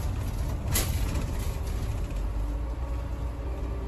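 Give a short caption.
Asa Coast Railway DMV93 dual-mode vehicle, a converted diesel microbus, running with a steady low engine and running rumble.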